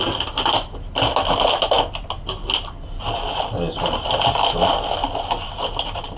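Parts being packed into a polystyrene foam packaging tray by hand: irregular rustling, scraping and crinkling of foam and plastic wrapping, in short bursts.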